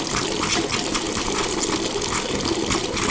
poznan, windy hill district, bathroom - hissing faucet - water back
the pipe if fixed, water is flowing again but the faucet is still grumpy, won't let the water flow, violently hisses with air